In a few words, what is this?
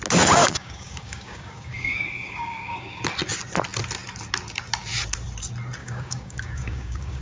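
clicks and rustles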